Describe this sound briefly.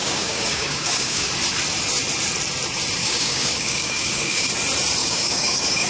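Steady rumble of a fire engine running its pump, under the hiss of a fire hose spraying water onto a burnt-out car.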